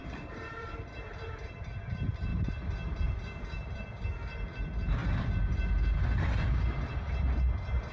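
Freight train of tank cars rolling slowly over the rails, a low rumble of wheels that grows louder about halfway through, with two short bursts of hiss in the middle.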